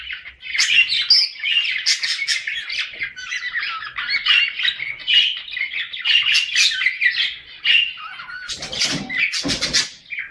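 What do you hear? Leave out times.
Budgerigars chattering and warbling almost without a break, full of quick squawks and chirps: the breeding-season chatter used to bring budgie pairs into condition.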